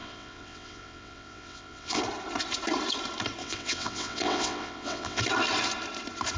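A tennis ball bounced on the court before the serve, then the serve is struck about two seconds in and a rally follows: sharp racket-on-ball hits about once a second, with ball bounces and footfalls on the court between them.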